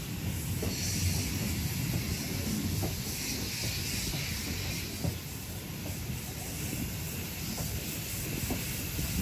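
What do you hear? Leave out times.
Heritage railway train in motion, heard from an open carriage window: a steady low rumble of the running gear under a hiss.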